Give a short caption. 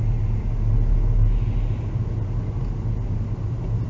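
Steady low rumble of a car's engine and road noise, heard from inside the car.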